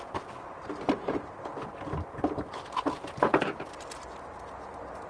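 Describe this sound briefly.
Handling noise from a one-handed bar clamp, a walnut tube and small metal fittings on a workbench: scattered knocks and clicks.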